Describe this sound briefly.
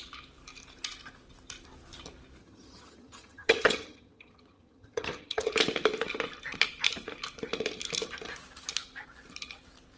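Hard plastic treat-dispensing dog toys being nosed and pushed around by two dogs: scattered clicks and knocks of the toys and the treats rattling inside them.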